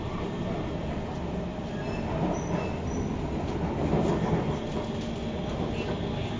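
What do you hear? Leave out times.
Ride noise inside an SMRT C151 metro train car running along the line: a steady rumble of wheels and running gear on the rails.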